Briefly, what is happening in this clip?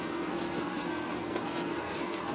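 Hendey 8-speed engine lathe running under its 5-horsepower motor, a steady mechanical din of turning gears and drive with a constant hum.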